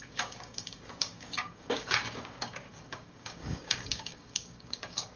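Badcube OTS-14 SteamRoll plastic robot figure being handled and posed: irregular small clicks and taps of its plastic joints and parts, with a soft low knock about three and a half seconds in.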